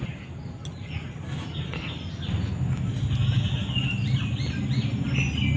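Small birds chirping: a quick run of short, high notes through the second half, over low steady background noise.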